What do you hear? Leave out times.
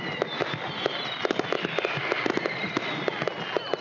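A fireworks display going off in a rapid stream of bangs and crackling, with many whistles falling in pitch, one after another, throughout.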